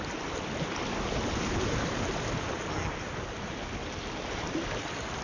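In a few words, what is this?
rushing water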